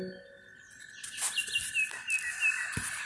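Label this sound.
animal calls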